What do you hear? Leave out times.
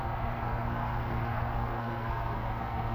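Steady rumble of a distant engine or traffic.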